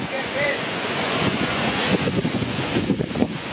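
Wind buffeting the microphone in irregular gusts over a steady rushing noise.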